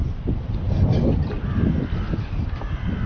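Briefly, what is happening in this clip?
Wind buffeting the microphone in uneven gusts.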